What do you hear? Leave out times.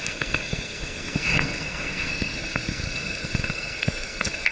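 Steady hiss of a pond fountain's spray, with small clicks and knocks from a spinning rod and reel being handled for a cast.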